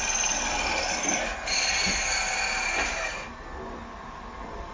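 Drilling machine's motor and spindle running with a steady whine, dipping briefly about one and a half seconds in, then switched off about three and a half seconds in.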